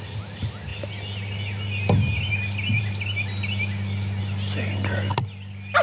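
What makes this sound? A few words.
turkey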